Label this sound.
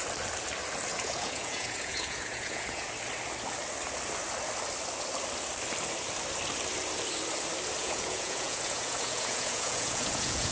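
pond filter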